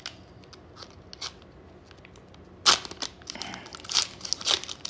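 Foil wrapper of a basketball trading card pack being torn open and crinkled by hand: faint rustling at first, then a sharp crackling tear about three seconds in, followed by more crinkling.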